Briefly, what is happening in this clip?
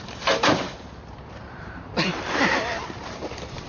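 Heavy plastic sacks of rock, about 50 pounds each, thudding down into a car's rear hatch area, with the crinkle of the plastic bags.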